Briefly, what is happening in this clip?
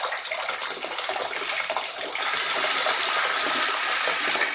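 Bathtub faucet running into the tub.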